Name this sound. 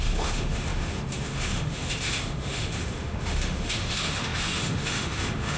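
scraping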